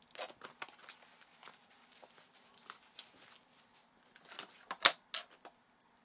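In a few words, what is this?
drill press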